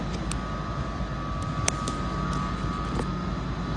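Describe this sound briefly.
Class 755 bi-mode Stadler FLIRT train standing at the platform, giving a steady running hum and rumble with a thin high whine on top.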